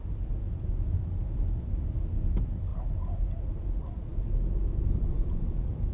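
Low, steady engine and road rumble heard inside the cabin of an Audi A3 Sportback with the 1.4 TFSI turbo four-cylinder, driving slowly, with a single click about two and a half seconds in.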